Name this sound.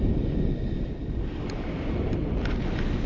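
wind noise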